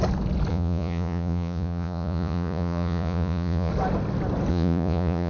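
Wind buffeting the camera's microphone, a steady low rumble, with faint lapping of seawater against the seawall.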